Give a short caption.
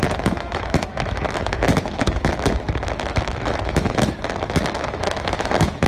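Fireworks display: aerial shells and fountains firing in a dense, continuous barrage of overlapping bangs and crackles, with a steady low rumble underneath.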